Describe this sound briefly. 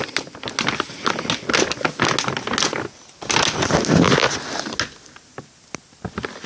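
Plastic sack of dry cat food, a 10 kg Smilla bag, being torn open along its top strip and the stiff bag mouth pulled apart.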